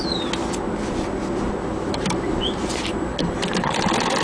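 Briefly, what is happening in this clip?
Hand-crank Singer Model 99K sewing machine stitching through fabric.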